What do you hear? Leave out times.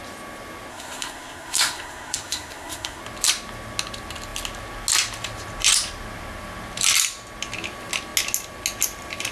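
Steel lock pick and tension wrench working the four pin tumblers of a Master Lock M40D disc padlock: scattered small metallic clicks and ticks, with a few louder scraping clicks from time to time.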